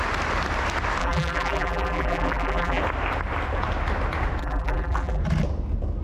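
Audience applauding, a dense patter of many hands clapping, that stops fairly abruptly about five and a half seconds in, leaving a low steady hum.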